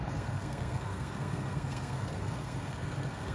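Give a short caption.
Chicken pieces in masala gravy cooking in a kadai, a steady sizzle and bubble, stirred with a wooden spatula that clicks against the pan a few times.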